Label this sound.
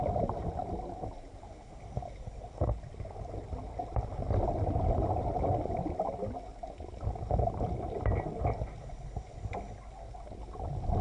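bubbles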